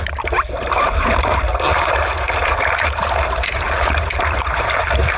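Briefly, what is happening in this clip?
Rushing water and spray over a surfboard-nose camera's waterproof housing as the board rides a breaking wave, with a steady low rumble and many small splashes.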